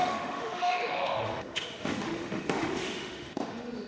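Tennis ball struck by rackets on an indoor court, a few sharp hits about a second apart, heard against the hall's echo and faint voices.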